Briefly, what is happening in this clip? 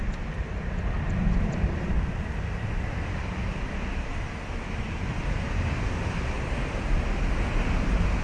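Boeing 737-800's CFM56-7B24 turbofans at takeoff thrust during the takeoff roll and climb-out.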